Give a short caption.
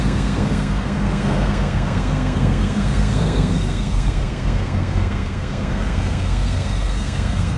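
Steady mechanical drone with a low engine-like hum and a thin, high steady whine running through it.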